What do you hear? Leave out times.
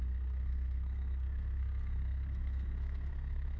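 Land Rover Defender's engine and drivetrain droning steadily and loudly, heard from inside the cab while driving at low speed.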